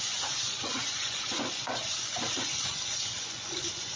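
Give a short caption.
Spatula stirring chopped tomatoes and onions in a non-stick frying pan, with irregular scraping knocks against the pan, over a faint steady sizzle of the vegetables cooking in oil.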